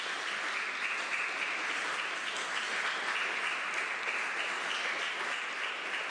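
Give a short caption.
Audience applauding.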